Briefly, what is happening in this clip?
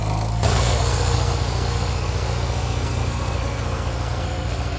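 Garden tractor engine running steadily.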